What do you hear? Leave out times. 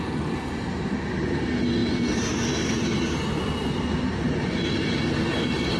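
Express passenger train hauled by an EU44 electric locomotive running past at speed.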